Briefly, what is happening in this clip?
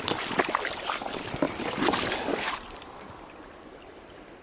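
Fly-fishing tackle handled over a flowing river.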